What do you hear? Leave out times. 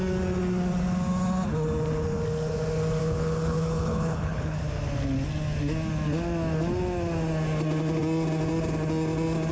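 KTM EXC 125 two-stroke single with an HGS exhaust under hard riding.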